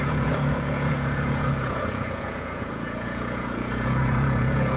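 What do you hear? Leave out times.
Quad bike (ATV) engine running while riding along a dirt field track, heard from the rider's seat.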